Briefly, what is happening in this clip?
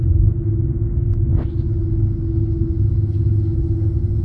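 Herzogstandbahn cable car travelling along its cable.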